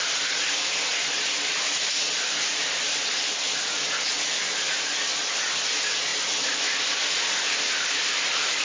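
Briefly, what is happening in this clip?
Shower running.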